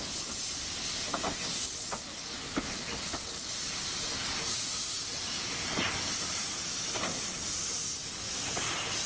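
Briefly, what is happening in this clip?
Narrow-gauge steam locomotive hissing loudly as it vents steam. It moves off slowly with its wagons.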